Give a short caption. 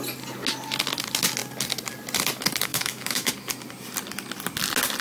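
Packaging crinkling and rustling as it is handled, with a few irregular sharp clicks.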